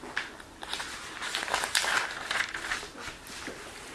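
Paper pages rustling and crinkling in short irregular strokes, as the pages of a Bible are leafed through to find a passage.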